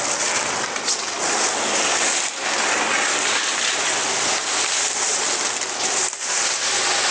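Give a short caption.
Plastic masking sheeting, held up with painter's tape, being peeled off a wall and bunched up by hand: a continuous crinkling and crackling of thin plastic, with a few sharp snaps.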